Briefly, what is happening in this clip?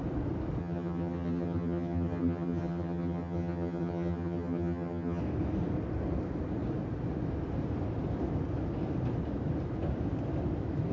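Long deep-level metro escalator running: a steady, even mechanical rumble from the moving steps and drive, heard from on the steps.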